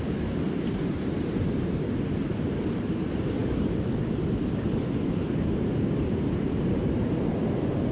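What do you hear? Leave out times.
Small surf breaking and washing up a sandy beach, a steady rushing wash, with wind buffeting the microphone.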